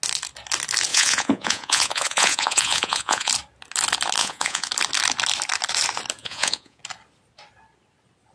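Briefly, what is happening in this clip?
A foil-lined plastic candy-bar wrapper crinkling and tearing as it is peeled open by hand.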